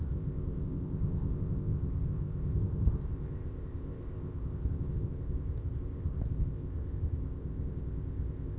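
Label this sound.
car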